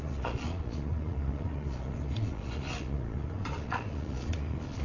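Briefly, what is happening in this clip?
Kitchen knife clicking on a wooden cutting board while cherry tomatoes are sliced, in scattered, irregular sharp taps over a steady low hum.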